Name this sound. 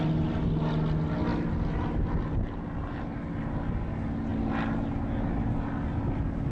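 engine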